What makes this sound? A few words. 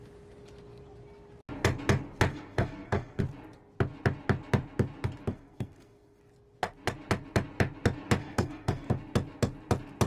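hammer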